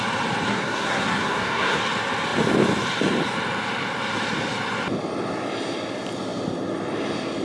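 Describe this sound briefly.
Claas Lexion combine harvester and a tractor running steadily, a dense machine drone, while the combine unloads grain into the tractor's trailer and spreads chopped straw.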